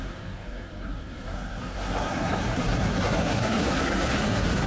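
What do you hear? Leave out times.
Small waves breaking on a sandy shore.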